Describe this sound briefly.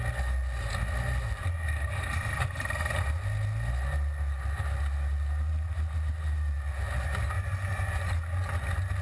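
Side-by-side UTV engine running under way, heard from inside the open cab.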